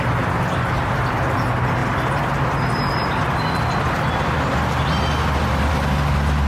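Steady background noise with a low hum that grows louder in the last couple of seconds, and a few faint, short high chirps in the middle.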